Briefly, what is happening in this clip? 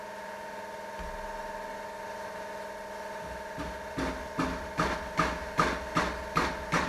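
Rubber hammer tapping the dented steel sheet metal around a Triumph TR250's headlight recess, working the punched-in panel back out.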